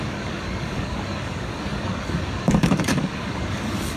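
Steady rush of flowing water, with a quick cluster of sharp clicks and knocks about two-thirds of the way through.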